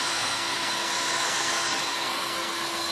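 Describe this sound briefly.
Electric stand mixer running steadily at speed, its beater whipping cake batter in the bowl: an even motor hum with a constant whine.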